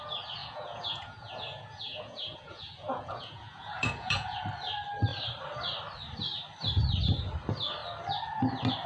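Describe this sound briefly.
Fowl calling.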